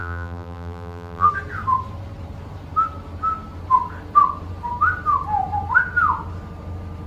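Long-coat Chihuahua whining: a string of short, high whimpers that slide up and down in pitch, running into a longer wavering whine near the end.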